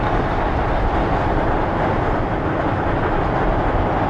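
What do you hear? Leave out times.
A long rake of sugar cane bins rolling steadily past on a narrow-gauge cane railway, a continuous even rolling noise from the wagons' wheels on the track.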